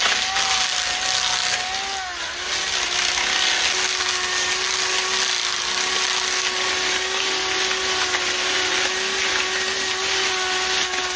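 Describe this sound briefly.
Power-driven sanding mandrel wrapped with belt-sander paper, sanding the torch-burnt surface of hard arbutus wood. A steady motor whine over a rough sanding hiss.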